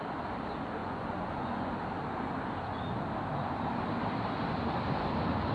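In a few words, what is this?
ambient noise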